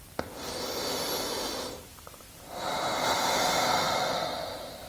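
A person's faint, slow breathing: two soft breaths, the second longer and a little louder, with a small click near the start.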